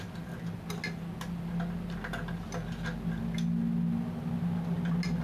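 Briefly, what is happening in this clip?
Small, sharp clicks and taps, scattered irregularly, as fingers fit the detachable coiled hydraulic cables of a 1/18 NZG Mercedes-Benz Actros diecast truck model back into their clips at the rear of the cab.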